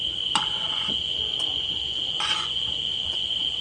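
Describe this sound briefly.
Crickets trilling in one steady, unbroken high-pitched chorus.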